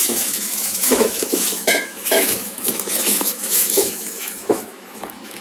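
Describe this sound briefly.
Irregular clicks, crinkles and clinks as a perfume box and its bottle are handled and unpacked.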